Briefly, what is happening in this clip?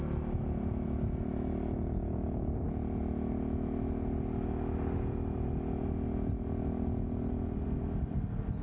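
Motorcycle engine running steadily while riding at speed.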